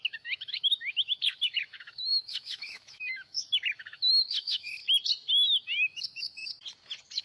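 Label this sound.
magpie-robin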